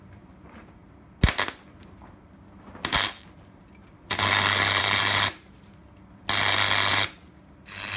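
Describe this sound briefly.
MIG welding a steel plate onto a chassis rail: two brief crackles of the arc.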